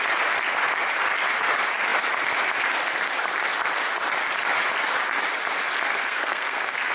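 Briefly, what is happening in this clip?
Audience applauding steadily, a dense, unbroken clapping.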